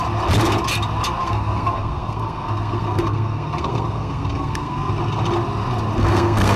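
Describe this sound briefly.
Stripped-out banger race car's engine running and revving, heard from inside the bare cabin, with sharp bangs and knocks of car body metal several times.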